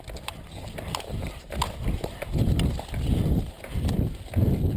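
Footsteps through tall dry grass, a heavy step with rustling about every two-thirds of a second. The steps become louder and more regular about two seconds in.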